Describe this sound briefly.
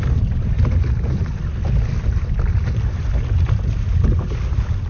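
Wind rumbling on the microphone, with short water splashes from a kayak paddle being stroked hard to speed up through the surf zone.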